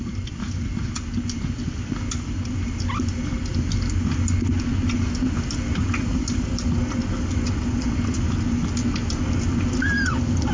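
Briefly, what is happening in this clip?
Very young kittens mewing.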